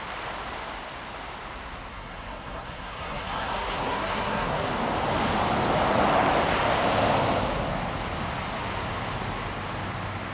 枋山鄉中山路三段, Fangshan Township - Late night seaside
Late night seaside, traffic sound, Sound of the waves
Zoom H2n MS+XY